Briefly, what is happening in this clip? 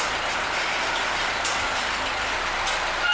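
Ford tractor engine idling steadily.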